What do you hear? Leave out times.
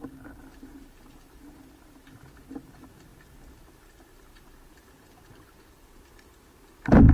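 Water sloshing and a dull steady hum through an underwater camera housing during a breath-hold dive, with scattered knocks.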